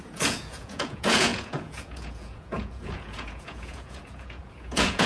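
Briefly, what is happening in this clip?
Vinyl lattice panel being bent and pressed by hand into its grooves in a wooden frame, the plastic clacking and knocking against the frame in a few separate bumps.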